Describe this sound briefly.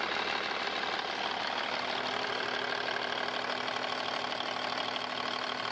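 Cummins N14 inline six-cylinder diesel engine of a 1995 WhiteGMC WG semi truck running steadily at idle.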